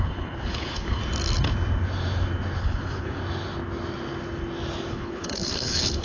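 Handling noise from a spinning reel and fishing rod while a hooked carp is played: scraping and rubbing, with a sharp click about one and a half seconds in and a short hiss near the end, over a steady low hum.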